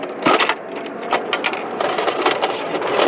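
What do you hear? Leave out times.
Metal clicking and clinking of a linked belt of 7.62 mm cartridges (M13 links) being handled on a steel ammunition can, a run of sharp, irregular clicks and knocks.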